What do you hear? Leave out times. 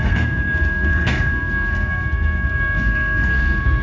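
Freight train of tank cars rolling past: a steady heavy rumble of steel wheels on the rails, a few sharp clicks at the rail joints, and a steady high ringing tone over it throughout.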